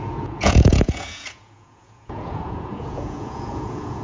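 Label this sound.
power drill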